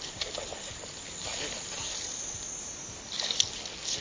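Steady high-pitched drone of insects, with water splashing and sloshing as a hooked bass thrashes at the surface, and a sharp click about three seconds in.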